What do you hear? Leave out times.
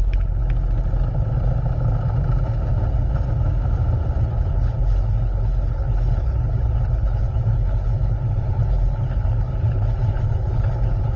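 Light aircraft engine running steadily at low power, with wheel rumble as the plane rolls along the runway and taxis, heard from inside the cockpit.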